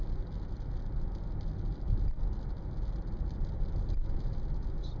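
Steady low rumble of a car driving at highway speed, heard from inside the cabin: tyre and engine noise.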